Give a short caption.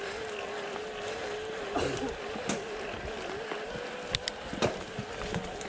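Specialized Turbo Levo e-mountain bike's mid-drive motor whining steadily under pedal assist, its pitch wavering slightly with cadence, over the rattle of the bike on rough dirt singletrack with several sharp knocks from bumps and roots.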